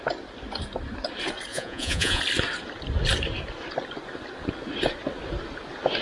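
Light splashing and dripping water with scattered small clicks and knocks, as a rainbow trout is handled in a wet landing net.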